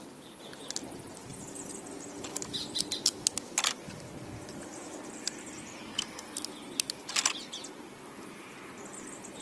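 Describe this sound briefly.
Scattered light clicks and crinkles of hands handling a thin wire and clear tape at a car battery terminal, over a steady high-pitched background whine.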